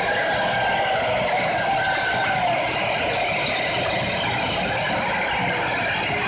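Three tezutsu hanabi, hand-held bamboo-tube fireworks, jetting sparks at once with a loud, steady rushing hiss.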